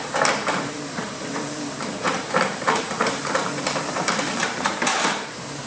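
Irregular clicks, taps and light knocks of hard plastic and metal intake parts being handled and worked loose by hand in a car's engine bay.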